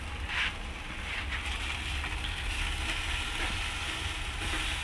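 Pork pieces sizzling and spitting fat on a small charcoal grill's wire grate over glowing coals, a steady hiss. A short louder noise comes about half a second in.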